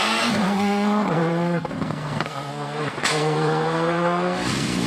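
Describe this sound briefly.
Rally2-class rally cars with turbocharged four-cylinder engines running hard past the camera, one after another. The engine note climbs and drops sharply through gear changes and lifts. There is loose-surface tyre noise and gravel spray as they slide through.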